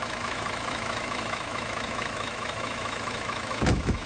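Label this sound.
truck engine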